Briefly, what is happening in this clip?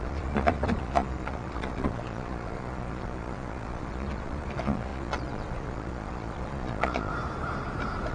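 Crows pecking and dipping their beaks into a plastic bowl of water and popcorn.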